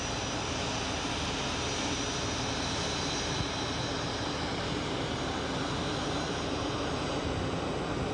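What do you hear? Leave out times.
Jet engines of a Boeing 737-300 (CFM56-3 turbofans) as the airliner moves along the runway past the listener.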